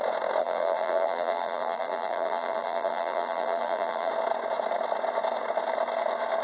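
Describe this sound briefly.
Craftsman 6-inch metal lathe running a gear cutter that mills a tooth space into a steel gear blank, fed slowly by hand through the cross feed. A steady machine running sound.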